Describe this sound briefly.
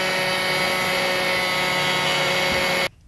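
Mini 3D printer running.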